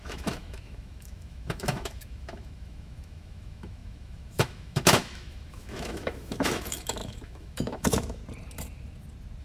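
Scattered clicks, taps and rustling of small parts and materials being handled on a workbench, with a few sharper snaps a little past halfway, over a steady low hum.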